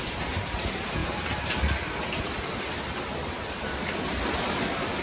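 Storm-surge waves churning and splashing against a seawall, with gusty wind buffeting the microphone and one strong gust about one and a half seconds in.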